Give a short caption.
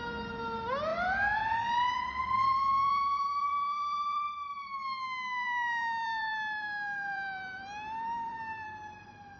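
Fire truck siren wailing.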